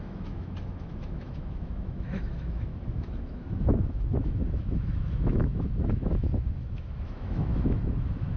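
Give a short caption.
Wind buffeting the microphone: an uneven low rumble that swells and eases. There are scattered light scuffs of footsteps on pavement.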